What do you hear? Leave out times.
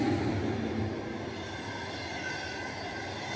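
An HXD3C electric locomotive hauling a train of green passenger coaches passes close by.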